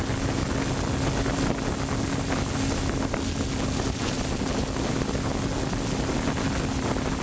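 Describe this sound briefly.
A multirotor drone's motors and propellers running steadily at one unchanging pitch, picked up by the camera on board, with wind rushing over the microphone.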